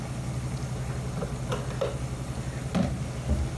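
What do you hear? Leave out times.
Adobo sauce simmering in a frying pan over a steady low hum.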